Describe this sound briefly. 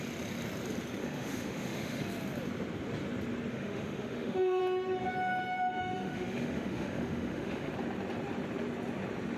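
Express train coaches rolling past close by: a steady rumble and clatter of wheels on the rails.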